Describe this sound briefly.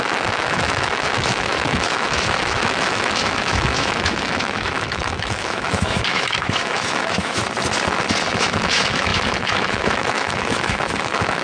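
Loose scree stones crunching and rattling under fell runners' feet as they run and slide down a scree slope.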